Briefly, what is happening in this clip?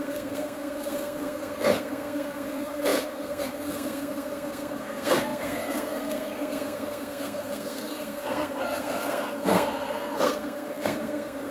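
Honeybees buzzing steadily in a dense swarm around an opened hive, a continuous hum. About half a dozen sharp knocks and clicks break through it from the wooden hive frames being handled.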